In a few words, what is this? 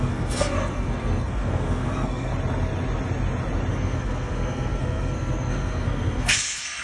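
truck engine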